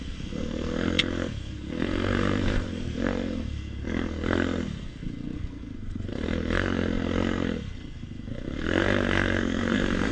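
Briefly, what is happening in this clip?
Dirt bike engine under way, its revs climbing and dropping back again and again as the throttle is worked and the gears change, with brief lulls when the throttle is shut off.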